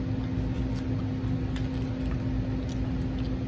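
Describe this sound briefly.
Steady low mechanical hum with one constant tone, from an appliance or fan running in the room, with faint scattered clicks of someone chewing pizza.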